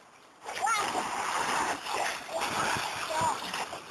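Water splashing as a small child wades in shallow water, starting about a second in, with a high-pitched squeal from the child at the onset and a shorter call near the end.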